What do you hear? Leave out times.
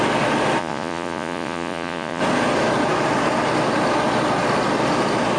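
Ultralight aircraft's engine and propeller running steadily in flight, heard from inside the cockpit as an even drone with a rush of air.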